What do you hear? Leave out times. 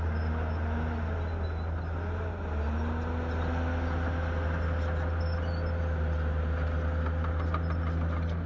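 Heavy diesel earthmoving machinery running steadily, its engine note rising and falling several times as it works, with scattered metallic clanks and rattles.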